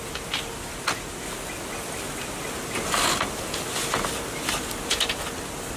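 Split bamboo slats knocking and clicking against each other and against a wooden hoop, with the rustle of cord being pulled, as the slats are lashed together by hand. The sharpest knock comes about a second in, a rustly cluster near the middle, and a few lighter clicks after.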